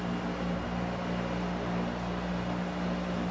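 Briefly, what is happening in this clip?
Concrete pipe plant machinery running with a steady, low, pitched hum over a constant mechanical noise.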